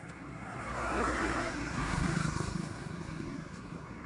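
A road vehicle passing close by: engine and tyre noise swell, are loudest about two seconds in, then fade away.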